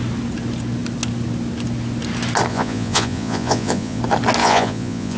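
Hard plastic Lego pieces clicking and tapping as the AT-RT walker's jointed legs and feet are bent and moved by hand. There are a few separate clicks, then a quick cluster of them near the end.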